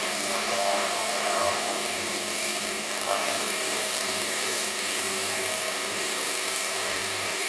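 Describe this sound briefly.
Handheld steam cleaner hissing steadily as it blasts steam onto an engine block to strip the grime.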